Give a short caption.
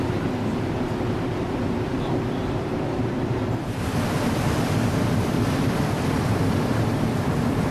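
Ferry's engines running with a steady low hum under wind on deck.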